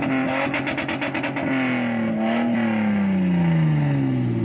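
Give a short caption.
Toyota Land Cruiser engine revved hard on a loose dirt slope while its tyres spin and throw dirt.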